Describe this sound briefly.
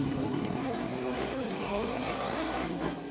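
Racing motorcycle engines passing in turn. First a Honda 500 is heard through a corner with quick throttle blips.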